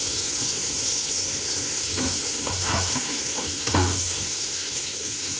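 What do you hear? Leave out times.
Flour-coated Indian mackerel (bangda) shallow-frying in hot oil in a nonstick pan: a steady high sizzle.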